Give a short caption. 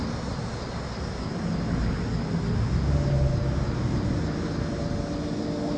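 Steady road traffic noise.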